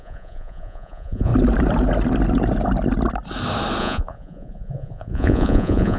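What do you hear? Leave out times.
Scuba diver breathing through a regulator underwater: short hissing inhales alternate with longer, low bubbling exhales, about four breaths in all.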